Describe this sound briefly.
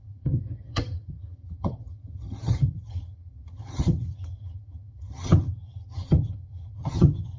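Knife slicing cassava (tapioca) root on a cutting board.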